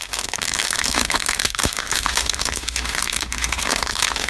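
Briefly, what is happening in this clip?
Scattered clicks and light rustling of small objects being shuffled in a drawer.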